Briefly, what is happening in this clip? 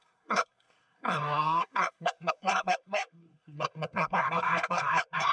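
Canada goose calls blown hard and fast, imitating honkers.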